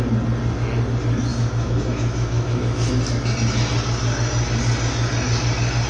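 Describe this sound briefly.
A steady low machine hum, like a fan running, with a quick pulsing to it, and a few faint clicks and scrapes from melon halves being handled on a table.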